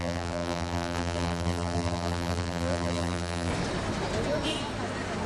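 Busy street ambience: a steady wash of road traffic with the voices of people nearby, and a laugh partway through.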